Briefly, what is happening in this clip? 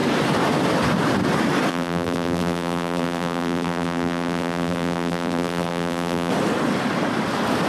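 Small waves breaking and washing up a shingle beach, with some wind on the microphone.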